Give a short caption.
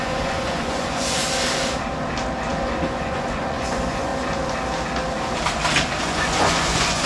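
Electric portable drum concrete mixer running with a steady hum while concrete turns in the drum.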